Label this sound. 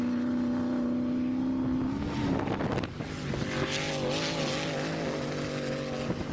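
race car engine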